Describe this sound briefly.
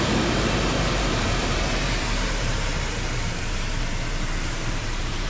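Rosenbauer fire truck's engine-driven pump running while its roof turret shoots a water jet.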